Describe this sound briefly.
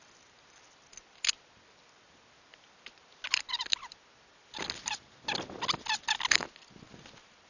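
Scattered metallic clicks and knocks of a spanner and bolts as the steel front plate of a test chamber is bolted down, some in quick clusters.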